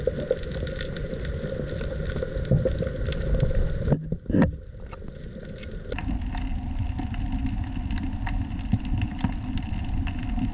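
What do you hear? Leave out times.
An engine running steadily over splashing, gurgling water noise.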